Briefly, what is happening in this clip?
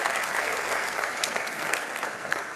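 Audience applauding, faint.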